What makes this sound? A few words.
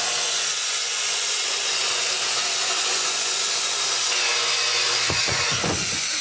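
power saw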